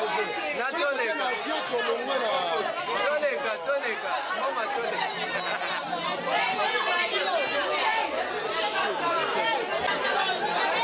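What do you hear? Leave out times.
Many people talking at once: a crowd's overlapping chatter, with no single voice standing out.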